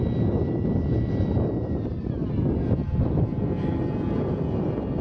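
Electric ducted-fan radio-controlled model jet flying past: a steady high whine that drops in pitch a little past two seconds in as it goes by. Heavy wind rumble on the microphone runs underneath.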